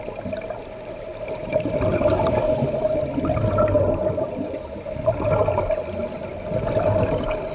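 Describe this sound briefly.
Scuba breathing heard underwater: a diver's regulator breathing.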